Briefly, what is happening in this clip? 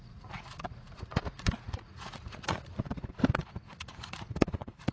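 Irregular knocking and tapping on wood.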